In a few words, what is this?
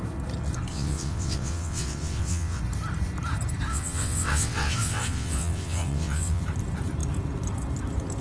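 dog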